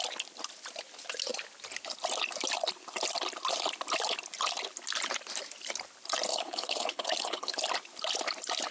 Dog lapping up water from a bowl in the yard. Please write in the comments where you used this sound. Thanks!
liquid, gurgling